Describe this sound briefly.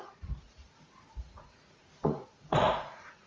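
A dog barking.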